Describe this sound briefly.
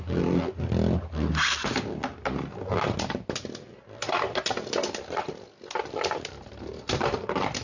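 Two Beyblade Burst spinning tops clattering in a plastic stadium.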